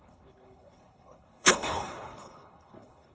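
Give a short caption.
Pistol shots in an indoor range.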